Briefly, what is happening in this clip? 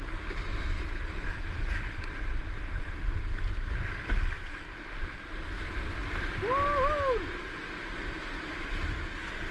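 Whitewater rapids rushing and splashing around a kayak running through them, with wind buffeting the microphone.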